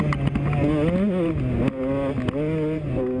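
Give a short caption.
A 2004 Kawasaki KX125's single-cylinder two-stroke engine being ridden hard, its pitch rising and falling as the throttle is worked.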